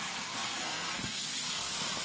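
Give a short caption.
Propeller aircraft engine running under a steady rushing noise.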